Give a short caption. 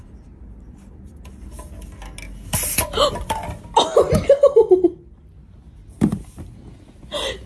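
A person laughing in two bouts, each a run of quick pulses falling in pitch.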